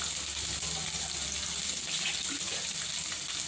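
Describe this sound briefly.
Sliced onions, garlic and ginger sizzling in hot oil in a kadai, a steady hiss with scattered small clicks.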